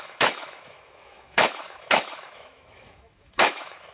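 Handgun fired five times outdoors, in two quick pairs about half a second apart and then a fifth shot near the end, each sharp report trailing off briefly.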